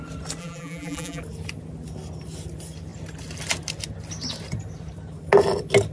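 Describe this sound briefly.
Scattered sharp knocks and scrapes as clay pots, bricks and boards are shifted by hand.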